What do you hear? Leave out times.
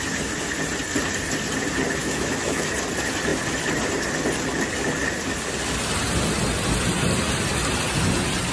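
Heavy rain and hail falling in a steady, dense hiss.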